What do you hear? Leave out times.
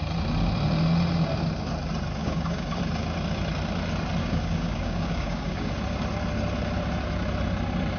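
Diesel engines of a farm tractor and a JCB backhoe loader running steadily.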